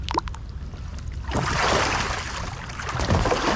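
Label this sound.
water splashing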